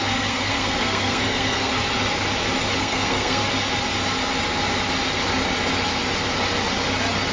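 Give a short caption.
Band sawmill running steadily, its steel band blade cutting through a log.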